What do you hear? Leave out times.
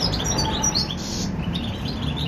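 Caged European goldfinches singing: long runs of rapid, high twittering chirps, with short breaks between phrases.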